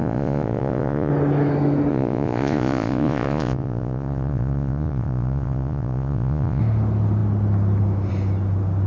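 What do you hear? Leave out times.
Twin-engine propeller airplane flying past. Its engine drone grows louder.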